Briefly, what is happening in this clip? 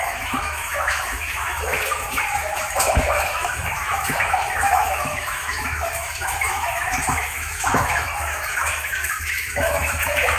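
Water sloshing and swirling around the legs of a person wading through deep water in a flooded mine adit, a steady splashing with a couple of dull knocks.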